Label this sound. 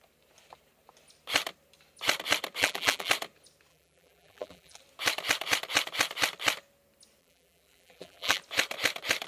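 airsoft gun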